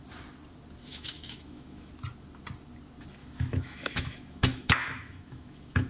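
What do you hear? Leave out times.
Knife cutting and scraping cassava over a wooden cutting board: scattered short scrapes and clicks.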